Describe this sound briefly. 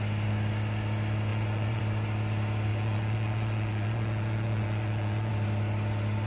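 JCB Fastrac 3230 tractor engine running steadily as a low drone while pulling a rotary tiller through the soil.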